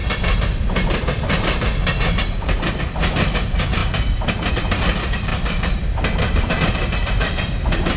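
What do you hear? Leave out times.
Freight train cars (boxcars and flatcars) rolling past at close range, their wheels clacking over rail joints in a rapid, uneven rhythm over a steady low rumble.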